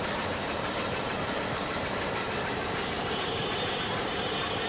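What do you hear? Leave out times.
Diesel locomotive's engine running steadily as it moves slowly along the track.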